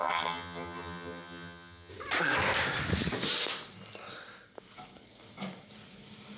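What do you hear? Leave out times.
Indistinct voices in short bursts.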